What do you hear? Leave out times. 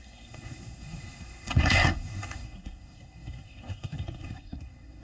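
Handling noises as cup holder inserts are taken up and set into a car's cup holders.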